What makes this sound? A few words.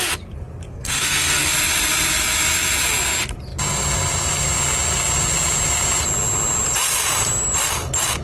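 cordless drill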